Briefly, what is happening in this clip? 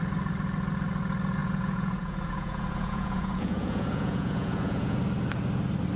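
Mercedes-AMG GT S twin-turbo V8 idling steadily just after being started.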